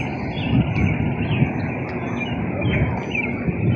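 Small birds chirping in many short, quick calls over a steady low rumble.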